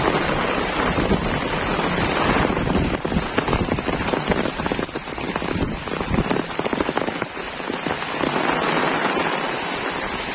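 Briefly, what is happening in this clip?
Heavy monsoon rain falling steadily: a dense, even wash of countless close drop hits on leaves and pavement.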